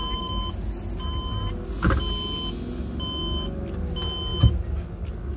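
HP Compaq 8100 Elite motherboard speaker beeping five times, about once a second, each a steady high-pitched beep: HP's beep code for a pre-video memory error. A sharp click comes during the last beep.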